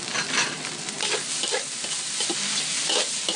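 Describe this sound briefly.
Metal spatula scraping and turning fried rice in a hot wok: a steady sizzle of frying, broken by irregular sharp scrapes and clinks of the spatula against the pan.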